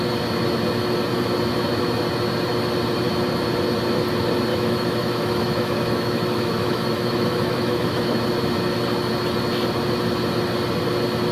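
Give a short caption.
Aeon Mira 9 CO2 laser engraver running while it engraves: a steady machine whir with a steady low hum and a faint high whine through it.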